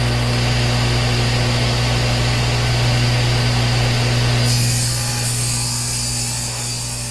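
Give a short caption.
Power saw running and cutting, with a steady low motor hum under a harsh cutting noise.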